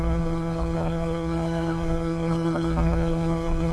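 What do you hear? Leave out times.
A steady hum of several even, unchanging tones, with a faint low rumble beneath it.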